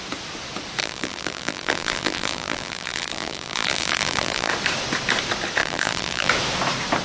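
Cabbage frying in a pan: hot oil under it crackles in scattered sharp pops that grow more frequent, with a brief spell of denser sizzling about three seconds in.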